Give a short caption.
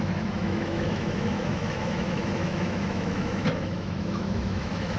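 Heavy machinery running steadily while grain pours from a hopper-bottom trailer through the grate into the pit: a steady engine hum under a dense rush of grain.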